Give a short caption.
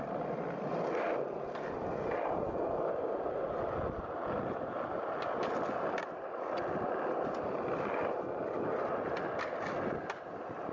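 Skateboard wheels rolling over an asphalt court: a steady rumble broken by several sharp clacks.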